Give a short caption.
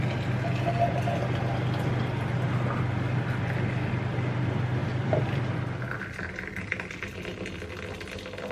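Water poured from a kettle into empty glass jars, splashing and filling, with the pitch of the filling jar rising.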